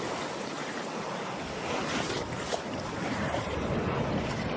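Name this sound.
ocean waves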